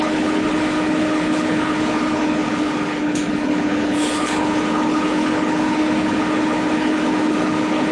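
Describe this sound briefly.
TIG welder tacking 2.5 mm 316 stainless steel sheet.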